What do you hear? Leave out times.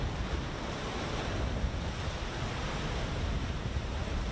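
Wind buffeting the microphone over the rushing of the open sea.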